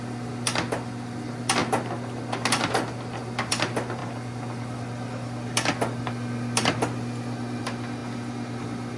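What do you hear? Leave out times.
An egg washer and sizing grader runs with a steady electric hum.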